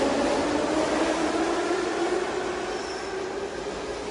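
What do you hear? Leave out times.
Metro train pulling out of the station: its traction motors whine steadily upward in pitch as it accelerates, over the rumble of the cars.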